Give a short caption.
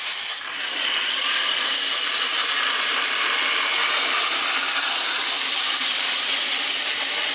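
Model railway train of hopper wagons running past on the layout track: a steady whirr of the small motor and wheels on the rails.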